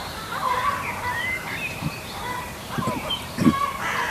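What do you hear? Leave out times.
Wild birds calling outdoors.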